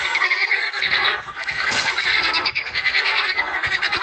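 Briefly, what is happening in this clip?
A dense chorus of frogs calling steadily from the swamp, with an occasional scrape and thud of a shovel digging into soil.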